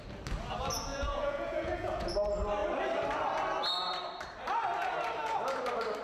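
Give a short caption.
A basketball bouncing and being dribbled on a hardwood court during play, with players' voices calling out over it.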